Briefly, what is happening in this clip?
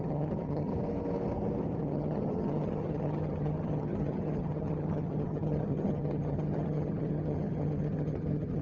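Steady wind and road noise of a Honda Goldwing GL1800 at highway speed, heard from the rider's seat, with the flat-six engine's even drone underneath.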